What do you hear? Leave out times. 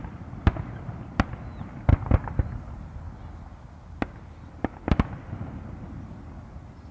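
Aerial fireworks shells bursting overhead: a string of sharp bangs at irregular intervals over a low rumble.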